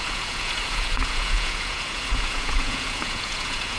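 River water rushing steadily over a shallow rocky riffle, with a few low rumbles on the microphone and one short click about a second in.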